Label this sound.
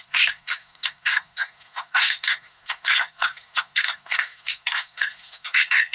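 playing cards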